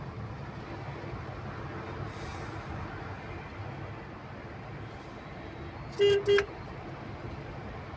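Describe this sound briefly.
Steady road and engine rumble inside a moving car's cabin.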